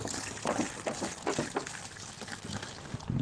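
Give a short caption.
Water splashing and sloshing hard in a shallow plastic tub, churned into foam to make a wave.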